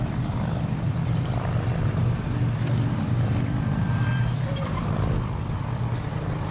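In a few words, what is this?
truck engine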